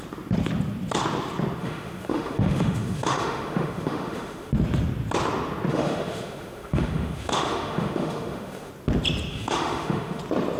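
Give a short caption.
Tennis rally on an indoor hard court.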